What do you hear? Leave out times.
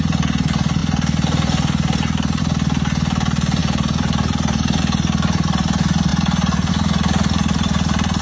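Drilling rig's engine running steadily and loudly.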